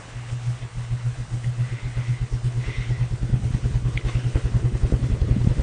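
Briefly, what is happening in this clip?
Hunter Original ceiling fan running, a steady motor hum under a fast rhythmic whoosh from the blades.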